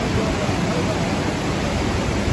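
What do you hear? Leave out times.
Steady rushing of a waterfall's falling water, an even unbroken wash of noise, with faint voices over it now and then.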